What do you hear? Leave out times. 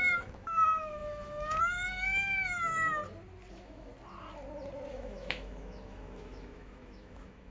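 A domestic cat caterwauling in anger.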